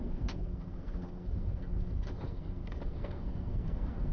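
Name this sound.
boat engine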